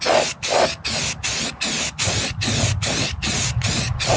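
Spraying in about a dozen short, rapid bursts of hiss, roughly two and a half a second, stopping just after the end.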